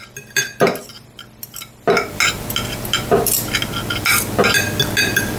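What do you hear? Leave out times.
Cutlery clinking against china plates and glassware during a meal, in scattered small, separate clinks over a faint steady hum.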